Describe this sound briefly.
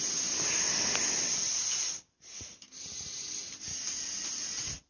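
Lego Technic 42009 Mobile Crane's electric motors and gear trains running as the boom is lowered.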